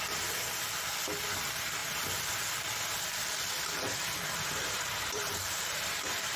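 Elephant apple slices and spices sizzling in hot oil in a wok as they are stirred, with a steady frying hiss and a few sharp clicks of the steel spoon against the pan.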